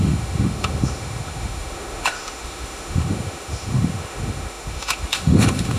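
Rifle being loaded by hand: sharp metallic clicks from the action and cartridges, the loudest about two and a half seconds in and two more close together near the end, over a low rustle of handling.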